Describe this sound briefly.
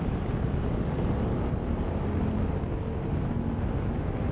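Stock car's engine racing at speed, heard from on board the car, its pitch rising and falling as it is driven around the track.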